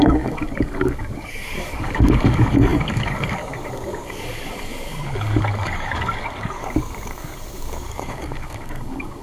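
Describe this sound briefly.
Muffled underwater noise picked up through a dive camera's housing: faint bubbling and gurgling with scattered clicks and knocks.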